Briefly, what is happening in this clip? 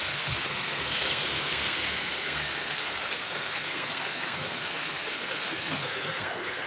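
Heavy rain: a steady, even hiss of a downpour on the ground and road.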